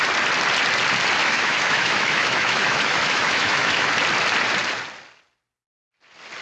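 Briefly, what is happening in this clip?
Large banquet audience applauding steadily.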